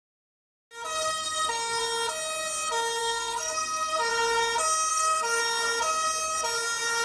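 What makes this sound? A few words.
fire truck siren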